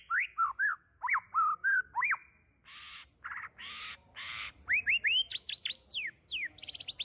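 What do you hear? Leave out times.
White-rumped shama (murai batu) singing loudly and continuously.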